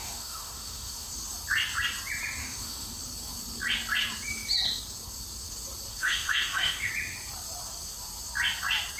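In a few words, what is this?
bird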